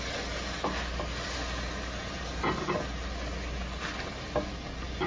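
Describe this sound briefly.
Chicken breasts sizzling in a frying pan, a steady hiss that slowly fades, with a few short clinks and knocks of a utensil as the cooked breasts are lifted onto a plate.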